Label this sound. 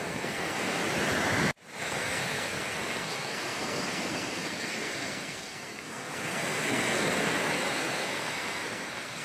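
ocean waves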